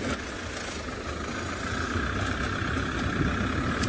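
Open safari vehicle's engine running as it drives, a steady low rumble with a steady higher whine above it, slowly getting louder.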